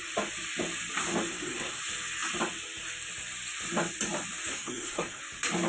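Chicken pieces and onions sizzling in hot oil in a metal kadai as a wet spice paste is stirred through them with a steel spoon. The spoon scrapes and knocks against the pan irregularly, about once or twice a second, over a steady frying hiss.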